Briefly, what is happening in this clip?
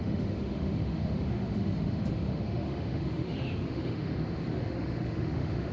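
Steady low rumble of an airliner's engines and airflow, heard from inside the passenger cabin, with no change in level.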